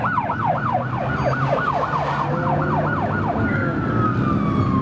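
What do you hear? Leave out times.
Police siren: a wail that rises.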